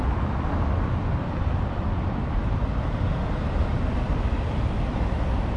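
Road traffic: cars driving past on cobblestone paving, a steady rumble of engines and tyres.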